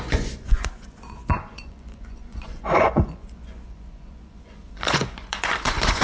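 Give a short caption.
Rustling and crackling handling noise close to a phone's microphone, coming in irregular bursts.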